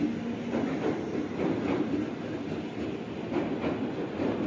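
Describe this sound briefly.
JR 205 series electric commuter train pulling out and rolling past, its wheels knocking steadily over rail joints.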